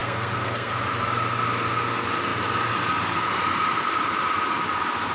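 Steady highway traffic noise: cars and a heavy truck passing on a multi-lane toll road, with continuous tyre and engine noise. A low hum fades out about three seconds in.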